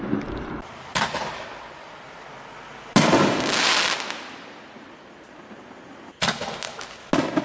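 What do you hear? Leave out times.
5-inch consumer canister shells (aerial firework shells) launching and bursting.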